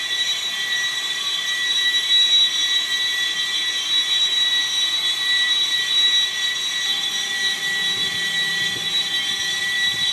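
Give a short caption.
Lathe-type cylinder boring machine running, its boring bar turning inside an engine cylinder to cut the bore, with a steady high whine over the machine noise.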